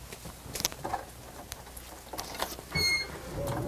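Small clicks and rustles, a short dashboard chime about three seconds in, then the Workhorse chassis's 8.1-litre gas V8 starting quickly and settling into a low idle near the end.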